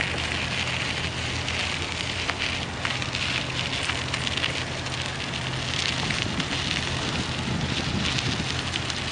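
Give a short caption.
Bicycle tyres rolling over a sandy gravel road, a steady crackling crunch with wind rumble underneath.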